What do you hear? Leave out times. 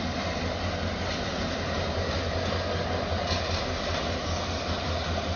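Train of oil tank wagons rolling slowly past on the track.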